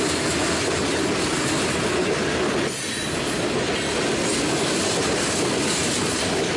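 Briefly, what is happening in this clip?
Freight train cars rolling steadily past on the rails, the wheels rumbling and rattling over the track, with a few brief dips in loudness.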